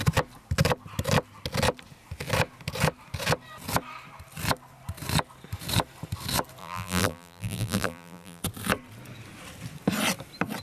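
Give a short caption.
Kitchen knife slicing an onion on a wooden cutting board.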